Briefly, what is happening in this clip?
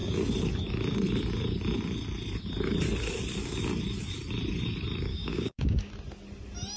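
Domestic cat purring loudly, a low, throbbing sound that swells and fades in slow cycles.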